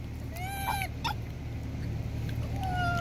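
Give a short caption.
Young rhesus macaques crying.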